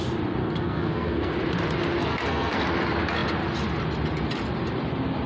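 Steady background noise of road traffic, with a couple of faint clicks.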